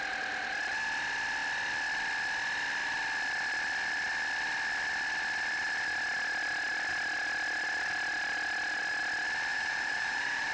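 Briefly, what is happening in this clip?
Drive motor of an RC model pilot boat whining steadily and very loudly, picked up by a camera mounted on the boat's own deck.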